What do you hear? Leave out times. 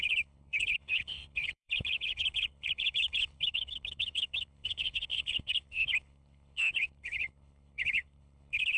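Ducklings peeping.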